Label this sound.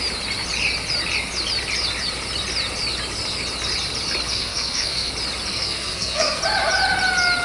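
animal call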